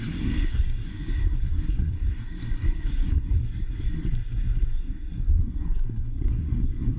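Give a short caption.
Truck driving down a dirt road: a loud, steady low rumble of engine, tyres and wind.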